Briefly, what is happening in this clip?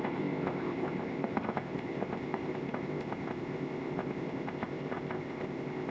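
Steady cabin noise of a Boeing 737-800 taxiing, its CFM56-7B engines running evenly at low thrust under a constant hum, without the rising roar of a takeoff roll.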